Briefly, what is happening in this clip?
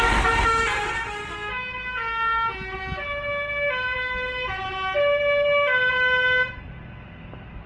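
Bus telolet horn, a multi-tone air horn, playing a fast tune of stepped notes.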